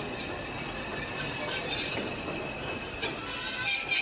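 Subway train running, a steady low rumble with high-pitched wheel squeal on the rails. A loud short rush of noise comes near the end.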